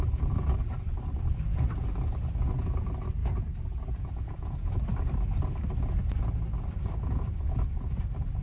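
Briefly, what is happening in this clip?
Steady deep rumble of a vehicle on the move, road and wind noise with no clear engine note.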